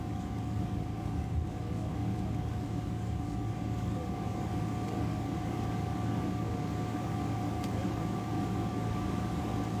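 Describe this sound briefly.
Steady engine and cabin noise inside a Boeing 777 taxiing.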